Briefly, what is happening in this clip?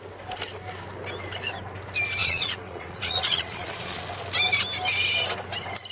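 A flock of gulls calling as they dive on baitfish.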